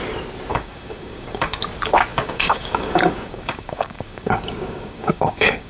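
Close-miked handling of a crumb-coated corn dog as it is lifted off the plate: scattered sharp clicks and crisp crackles, bunched about one and a half to two and a half seconds in and again near the end.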